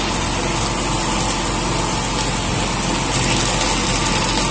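Seasoned turkey pieces sizzling in a pot on a gas stove: a steady, even hiss. There is a small tap near the end as chopped onions drop in.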